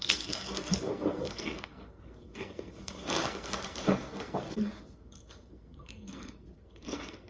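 Prawn cocktail potato crisps being bitten and crunched in the mouth, in three spells of crunching with quieter chewing pauses between.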